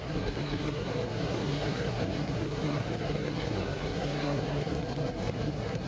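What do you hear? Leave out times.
Powered parachute's engine and propeller running steadily in cruise flight, a constant drone with several steady tones.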